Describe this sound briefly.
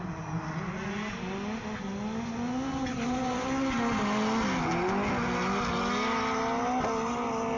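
Two drift cars in a tandem run, engines revving hard, pitch rising and falling with the throttle over screeching tyres.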